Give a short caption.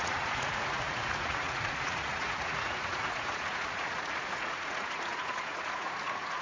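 Large arena concert crowd applauding steadily.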